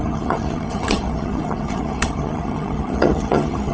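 Scattered light clicks and taps of small spinning-reel parts and tools being handled during reassembly of the reel body, about six in all, two close together near the end, over a faint steady hum.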